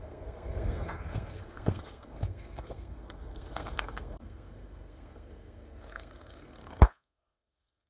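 Car tyre rolling over and crushing small objects, among them cardboard juice cartons and small plastic bottles: a run of crunches, crackles and squishes, with one sharp loud pop about six and a half seconds in, after which the sound cuts off completely.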